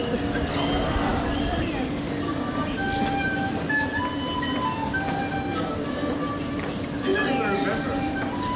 London Borough of Southwark, Greater London, UK - Southwark Cathedral Courtyard
Short recording of the general atmosphere around Southwark Cathedral on a relatively quiet day.
1 February, 12:59